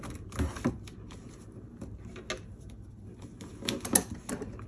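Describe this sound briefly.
Scattered light clicks and taps of a clear acrylic quilting ruler being set down and shifted on folded fabric.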